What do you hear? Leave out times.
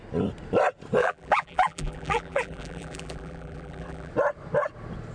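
A dog barking and yipping excitedly inside a car at bison outside, in rapid bouts with short pauses between them.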